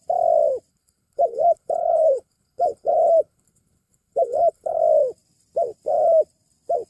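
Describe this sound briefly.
Spotted dove cooing, loud and close.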